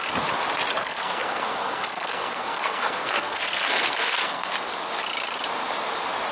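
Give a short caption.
A ratchet clicking in short, uneven bursts as bolts are worked on the engine mounts of a Dennis Dart bus.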